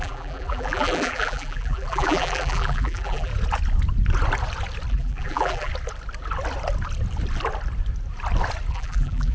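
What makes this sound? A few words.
ocean waves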